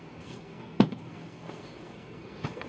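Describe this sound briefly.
Table-top handling noise.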